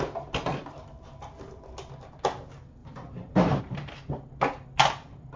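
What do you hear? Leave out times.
Hands opening a sealed trading-card box: a small knife cutting through the seal, cardboard scraping and sliding on a glass counter, and lids lifted off, giving irregular clicks, taps and scrapes.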